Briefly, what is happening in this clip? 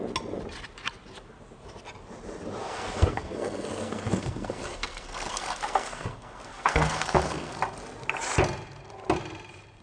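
Cardboard carton and packing being handled while a heavy machine frame is worked out of a tightly packed box: irregular rustling and scraping with scattered knocks and clunks.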